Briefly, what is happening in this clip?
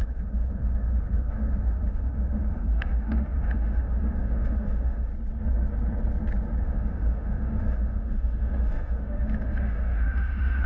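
Bicycle ride picked up on a handlebar-mounted camera: a steady low rumble of wind buffeting the microphone and tyre noise on tarmac, with frequent small clicks and rattles as the bike goes over bumps.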